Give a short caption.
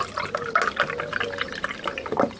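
Milk poured in a stream into a stainless steel pot.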